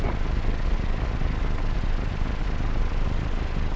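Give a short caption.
Syma X5SC toy quadcopter with its motors stopped after coming down.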